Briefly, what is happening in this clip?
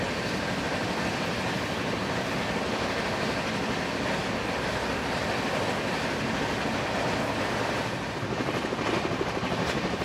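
Golden Temple Mail passenger train running on the line: a steady rumble of the coach's wheels on the rails with some clickety-clack.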